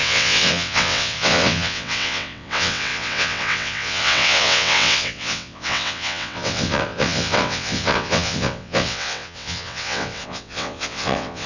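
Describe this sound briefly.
Aluminium foil crinkling and crackling as it is pressed flat over a baking tray and crimped around the tray's rim.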